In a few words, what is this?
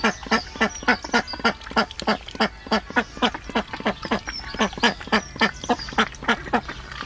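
duck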